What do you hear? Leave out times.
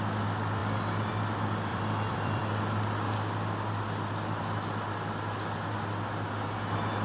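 Electric arc welding on the metal frame of a hand trolley.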